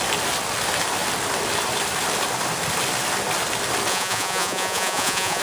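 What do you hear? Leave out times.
Pond fountain's vertical water jet falling back onto the pond surface, making a steady, unbroken splashing.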